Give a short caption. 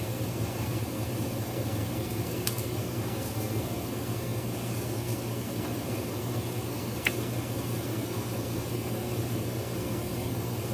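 A vehicle engine idling with a steady hum.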